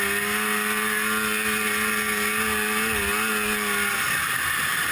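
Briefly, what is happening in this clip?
A 1974 Rupp Nitro 340 racing snowmobile's free-air two-stroke engine, heard from the rider's seat, running hard at a steady high pitch.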